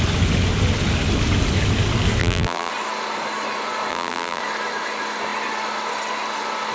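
Wind rumbling on the microphone, then an abrupt cut about two and a half seconds in to a steady machine-like hum with a few held tones: the sped-up sound of a time-lapse played at ten times speed.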